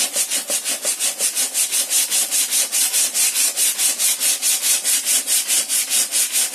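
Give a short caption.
Hand sanding the wooden planked hull of a model ship with coarse 60-grit sandpaper.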